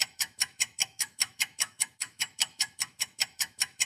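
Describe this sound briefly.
A fast, even clicking.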